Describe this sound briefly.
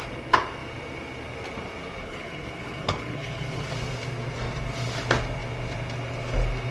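Footsteps going down basement stairs: a few separate, slow knocks.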